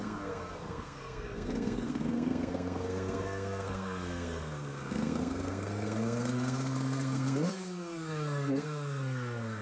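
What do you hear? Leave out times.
Motorcycle engine revved hard over and over, its pitch climbing and falling several times.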